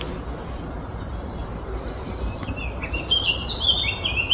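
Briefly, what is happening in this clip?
Birds calling.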